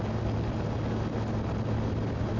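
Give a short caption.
Carrier International Series 27,500 BTU window air conditioner running: a steady low hum under the even rush of its fan air.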